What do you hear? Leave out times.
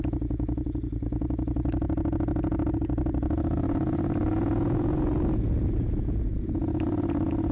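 Honda NC700's parallel-twin engine running at fairly steady low revs as the motorcycle rides a rough gravel track, its note rising and falling slightly a few times. There is wind rush, and repeated knocks and rattles from the bike jolting over stones, mostly in the first two-thirds.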